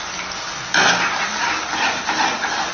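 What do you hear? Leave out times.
A spoon stirring and scraping food in a wok on a gas stove, clinking against the pan.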